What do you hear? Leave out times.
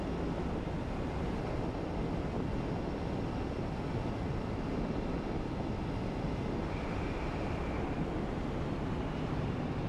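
Motorcycle riding at road speed: a steady rush of wind over the microphone with the engine's note underneath, rising and falling a little as the throttle changes.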